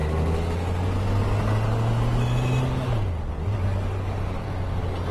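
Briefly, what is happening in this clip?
Kawasaki Ninja 1000's inline-four engine running under way, its pitch climbing steadily as the bike gathers speed.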